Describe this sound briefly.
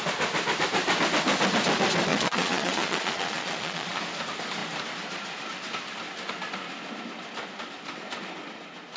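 GWR Hall class 4-6-0 steam locomotive 4930 Hagley Hall hauling a passenger train, its two-cylinder exhaust beating a steady, even rhythm.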